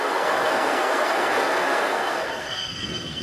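X-47B drone's jet engine: a steady rushing roar that fades from about two seconds in, leaving a faint, steady high whine near the end.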